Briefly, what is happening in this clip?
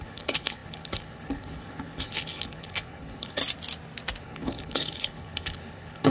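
Foil trading-card pack wrappers crinkling and rustling as a stack of packs is handled and slit open with a knife: a steady run of short crackles, tears and scrapes.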